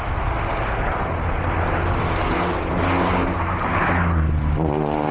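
A car passing close alongside a moving bicycle, its engine note rising near the end, over a steady low rumble of wind on the handlebar-mounted camera's microphone.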